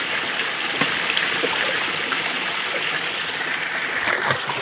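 Shallow forest stream running steadily over stones, with a few small splashes and rustles of hands working among wet leaves in the water.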